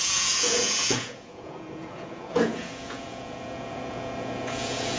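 Spindle of a 2007 Fadal 4020HT vertical machining center starting and spinning up, its running sound rising over the last two seconds. Before that, a steady hiss cuts off about a second in, and a single clunk comes about two and a half seconds in.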